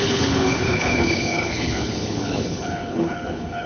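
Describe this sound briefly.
Shizuoka Railway 1000-series two-car electric train passing close by and slowing into the station.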